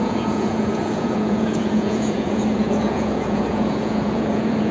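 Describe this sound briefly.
Railway station hall ambience: the chatter of many people over a steady low hum that holds throughout.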